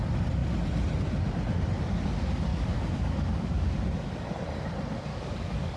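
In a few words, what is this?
freight train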